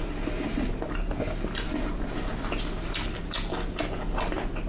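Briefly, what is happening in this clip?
Close-up eating sounds of greasy braised sheep intestine being bitten and chewed: a steady run of irregular wet smacks and clicks from the mouth and food.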